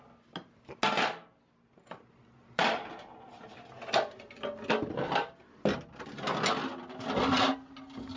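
Loose metal parts of an old hand drill being picked up off a wooden workbench and set down in a sheet-metal tray: an irregular run of clinks, knocks and short scrapes.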